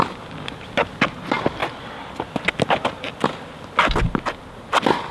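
Tennis racket striking the ball: two sharp hits about three and a half seconds apart, with many fainter taps and clicks between them.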